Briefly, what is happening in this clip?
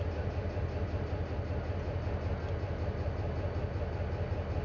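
EMD four-axle diesel locomotives idling.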